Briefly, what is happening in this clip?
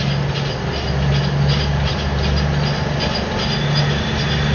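LMS Black 5 4-6-0 steam locomotives drawing a train slowly into a station: a steady low rumble with rapid light clicking and clanking.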